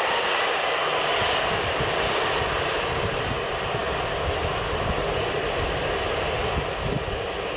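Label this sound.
jet airliner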